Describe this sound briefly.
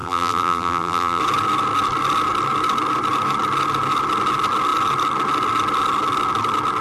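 Motorcycle engine running at a nearly steady pitch, heard through a camera mounted on the moving bike.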